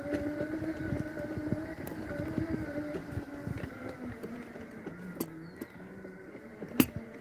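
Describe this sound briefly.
Electric drive motors of an Extreme X8 power wheelchair whining as it drives along a dirt forest path, the pitch rising and falling as it speeds up and slows down.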